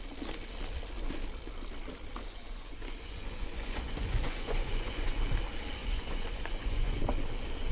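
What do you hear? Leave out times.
Mountain bike riding down a dirt singletrack trail: tyre and bike noise over rough ground, under a steady low wind rumble on the microphone.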